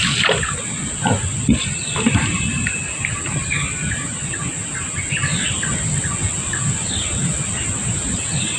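Outdoor swamp-edge ambience: wild birds chirping repeatedly in the background over a steady high insect drone. Two short knocks come early on, the louder one just under two seconds in.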